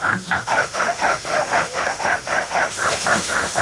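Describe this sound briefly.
Stone roller worked back and forth on a flat grinding stone (shil-nora), grinding wet turmeric paste in a fast steady rhythm of gritty strokes.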